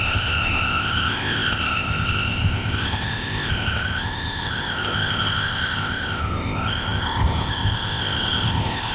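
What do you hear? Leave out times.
Small electric motor and gear train of a 1:18 scale RC crawler truck whining, the pitch rising and falling constantly with the throttle over a low rumble.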